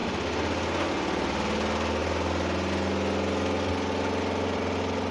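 Spin-dryer tub of a Haier 7 kg semi-automatic twin-tub washing machine spinning at speed: a steady motor hum with a higher whine that rises slightly, as it spins the soapy water out of the clothes during a rinse spin.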